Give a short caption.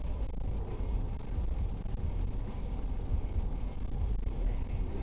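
Car driving at road speed: a steady, loud low rumble of tyres and engine as heard from inside the car.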